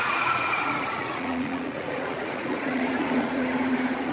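Steady, indistinct hubbub of an audience in a hall, with no clear words.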